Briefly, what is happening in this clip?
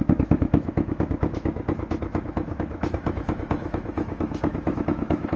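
Honda 125cc single-cylinder, four-stroke, air-cooled motorcycle engine running through an open exhaust pipe with no silencer fitted, a fast, even chug of exhaust pulses.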